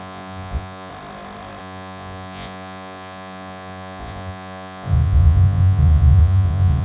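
Steady low electrical hum that becomes much louder about five seconds in and stays loud, with a few faint clicks and taps earlier on.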